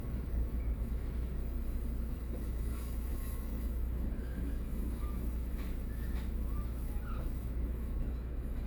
Pingxi District, New Taipei City - Inside the train